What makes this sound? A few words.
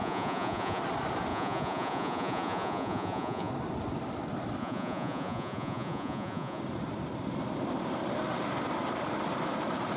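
surf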